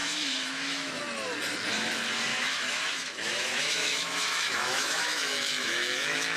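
Lifted mud truck's engine revving hard through a mud pit, its pitch climbing and dropping over and over as the throttle works, over a loud rushing hiss of tyres churning and throwing mud.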